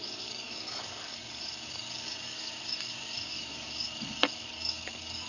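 Crickets chirping steadily, a high pulsing trill at about four pulses a second, over a faint steady low hum. There is a single sharp click about three-quarters of the way through.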